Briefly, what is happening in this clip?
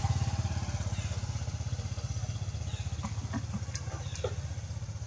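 A motor vehicle engine running at a distance.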